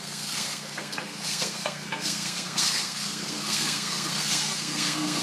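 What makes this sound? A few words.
ambient noise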